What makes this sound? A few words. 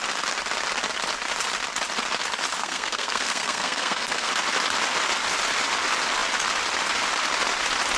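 rain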